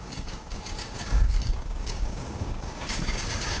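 Whiteboard eraser wiping across a whiteboard in several uneven rubbing strokes, with a low thud a little over a second in.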